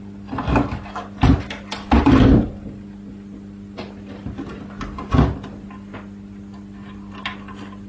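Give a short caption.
Spring-loaded desoldering pump firing on a C64C circuit board.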